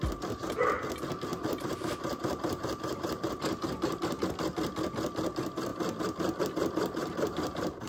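Brother PE770 embroidery machine sewing a placement stitch through tear-away stabilizer: a rapid, even clatter of the needle with a steady whine from the motor over it, stopping just before the end.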